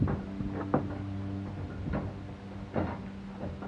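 A pony's hooves knocking on a horse-trailer ramp, four separate knocks over a few seconds as it shifts its weight on the ramp, over a steady low hum.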